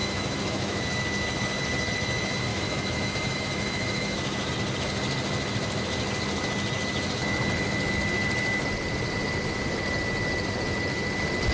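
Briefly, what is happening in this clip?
Attack helicopter in flight: a steady high turbine whine over continuous rotor and engine noise.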